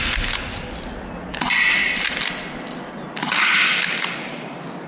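FNS-9 replica airsoft pistol firing single shots at targets: three sharp cracks about two seconds apart, the last at the very end, with fainter clicks in between.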